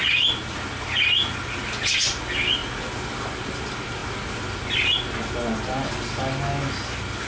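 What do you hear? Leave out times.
Algae scraper squeaking and scraping against aquarium glass in short, irregular strokes, with quieter pauses between them.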